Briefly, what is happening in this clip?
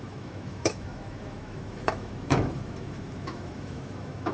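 A metal spatula is clinking and knocking on a steel counter while chicken filling is spread over flatbreads. There are several sharp, irregular clicks.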